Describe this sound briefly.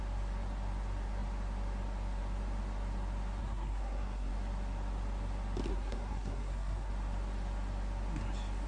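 A steady low electrical or mechanical hum with several steady tones above it, at an unchanging level, and a few faint light clicks and taps as the resistor board is handled with tweezers and a soldering iron.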